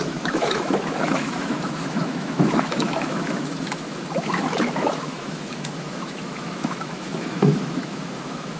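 Canoe paddles dipping and splashing in the river, with a few knocks on the aluminium canoe hull, the sharpest about a third of the way in and again near the end.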